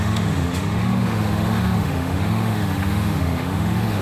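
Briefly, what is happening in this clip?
An engine running steadily.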